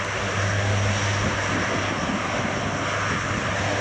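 Turboprop engines of a C-130 Hercules running steadily on the ground, a continuous drone with a low hum under a broad hiss.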